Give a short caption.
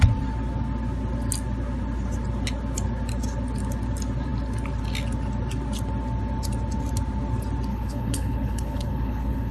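Scattered light clicks and taps of a smartphone's parts being handled and taken apart.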